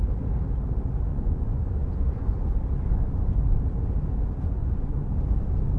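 Steady low rumble of road and engine noise inside a car's cabin while it drives along at a steady speed.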